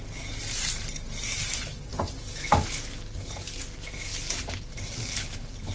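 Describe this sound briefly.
Gloved hand squeezing and mixing sliced onion, chopped green chilli and salt on a plate: faint, uneven wet rustling and squishing, with a few light clicks against the plate.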